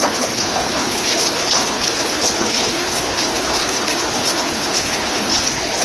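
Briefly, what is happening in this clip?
Steady rain falling on the leaves of a fig tree and surrounding hedges, with many small drop ticks scattered through it.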